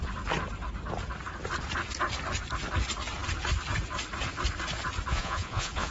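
A dog panting with quick, short breaths while walking.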